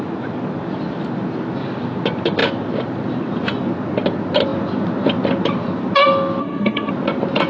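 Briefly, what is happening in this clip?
Scattered metal clicks and clinks of a lug wrench working the lug nuts on a car wheel as they are loosened. A few sharp clinks ring briefly.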